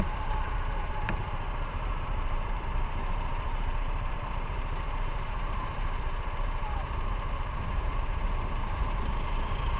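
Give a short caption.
Motorcycle running steadily while being ridden, engine and road noise mixed with a low wind rumble on the microphone, with a few short clicks.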